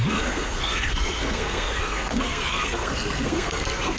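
Lakeshore ambience: a low rumble of wind on the microphone and water lapping, with many birds chirping and twittering throughout. A few light clicks from handling tackle come near the end.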